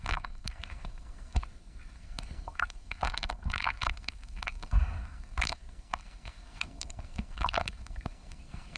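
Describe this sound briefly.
Underwater sound picked up by a camera housing mounted on a speargun: irregular sharp clicks and knocks over gurgling, sloshing water.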